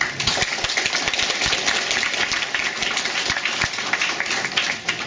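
Audience applauding: many hands clapping, starting suddenly just after the start and thinning out near the end.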